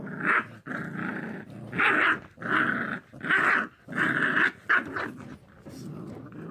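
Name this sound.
puppy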